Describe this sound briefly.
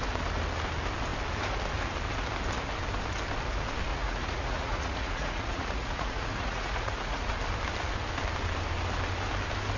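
Steady rain falling, with a low rumble underneath and single drops tapping sharply now and then.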